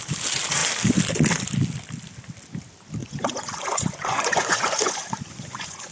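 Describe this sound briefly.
Shallow water splashing and sloshing as a hooked striped bass is drawn through the rocky, weedy shallows and grabbed by hand.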